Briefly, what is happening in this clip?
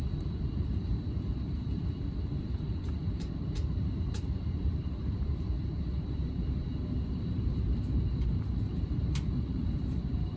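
Running noise of a DSB IR4 electric multiple unit heard from inside the passenger cabin.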